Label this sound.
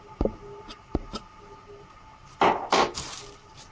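metal bit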